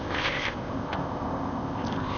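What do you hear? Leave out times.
A paperback picture book's page being handled and turned: a few short paper rustles and flaps.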